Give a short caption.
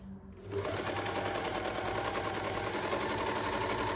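Janome 8002D overlocker running at speed, sewing a four-thread overlock stitch that gathers elastic onto light cotton.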